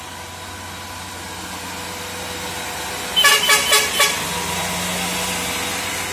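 Log-laden Isuzu light truck's diesel engine pulling up a steep climb, growing louder as it passes. Four quick horn toots about halfway through.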